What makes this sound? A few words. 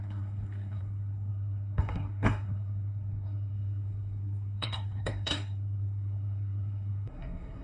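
water pouring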